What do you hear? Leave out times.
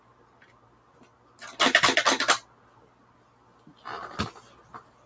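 Paintbrush being rinsed in a water jar.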